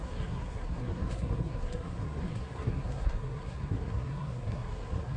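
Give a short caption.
Wind buffeting the camera's microphone on an open, high bridge: a steady low rumble with no distinct events.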